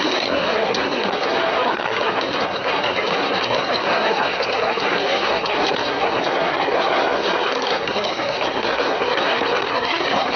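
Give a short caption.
Steady rush of wind and road noise from riding a bicycle along a busy road, with motor traffic alongside.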